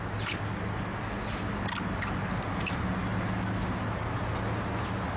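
Outdoor backyard ambience: a steady low hum with scattered short, high bird chirps.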